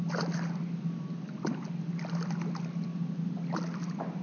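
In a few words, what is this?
water splashing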